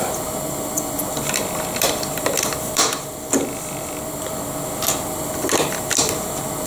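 Plastic Lego bricks clicking and snapping as they are pressed onto a model and handled: a few scattered sharp clicks, the sharpest about three seconds in.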